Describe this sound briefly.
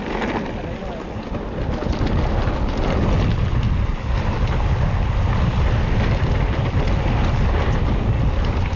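Wind rumbling over an onboard action camera's microphone as a mountain bike rides a cross-country course, with scattered clicks and rattles from the bike.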